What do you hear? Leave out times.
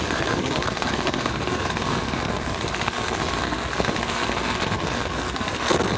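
Twin-cylinder gasoline engine of a large radio-control model airplane running steadily on the ground, heard close up from a camera mounted on the plane.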